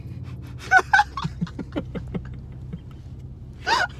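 A woman laughing with her hand over her mouth: a sharp, gasping burst of laughter about a second in and another near the end, with a steady low hum underneath.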